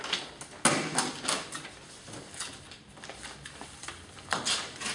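Paper envelopes being handled and laid down on a table: dry rustles and light slaps, loudest about a second in and again near the end.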